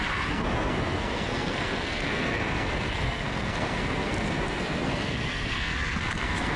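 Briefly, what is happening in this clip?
MetroboardX electric skateboard's air-filled tyres rolling steadily over a gravel trail, a continuous rumble, with wind buffeting the microphone.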